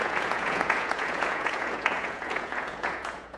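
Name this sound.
applause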